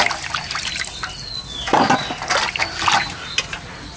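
Hands sloshing and rubbing raw green mangoes in a steel bowl of water, with several short splashes and drips as the fruit is turned and lifted out.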